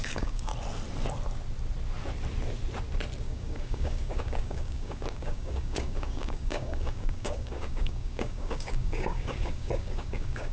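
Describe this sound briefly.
Close-miked eating of a glazed doughnut: bites and chewing, with many small sharp crackles and mouth clicks.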